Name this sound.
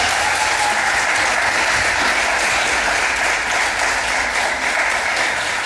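applause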